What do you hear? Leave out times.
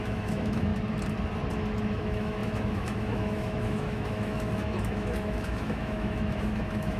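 JR 185 series electric train running at a steady speed, heard inside the passenger car: a loud, steady traction-motor hum with a few held tones over the noise of wheels on the track.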